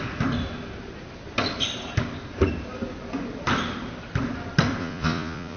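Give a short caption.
Volleyballs being hit and passed and bouncing on a hardwood gym floor.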